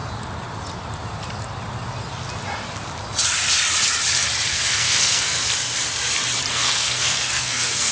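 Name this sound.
hose nozzle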